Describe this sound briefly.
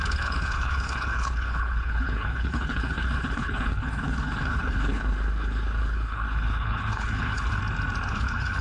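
Honda Grom motorcycles riding along in a group, engines running steadily under a continuous low rumble.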